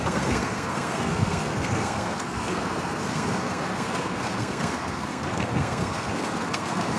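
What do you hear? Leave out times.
Inline skate wheels rolling on asphalt, a steady rushing noise from a pack of skaters on the move.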